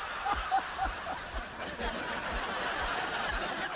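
Two men laughing hard together, with snickers and breathy chuckles. A steady low thumping beat runs underneath.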